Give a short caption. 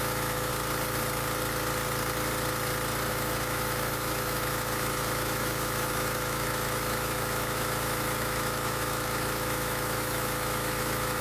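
Pressure washer running steadily, its motor and pump holding one even pitch under the hiss of the high-pressure water jet spraying the house siding.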